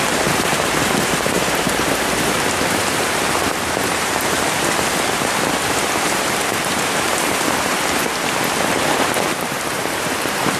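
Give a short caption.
Heavy rain falling steadily and drumming on an umbrella held overhead.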